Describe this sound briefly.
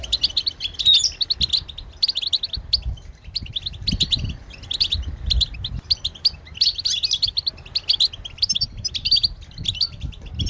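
European goldfinches calling together in a dense, rapid twitter of short high chirps, with no pause. These are the excited mating and readiness calls of goldfinches.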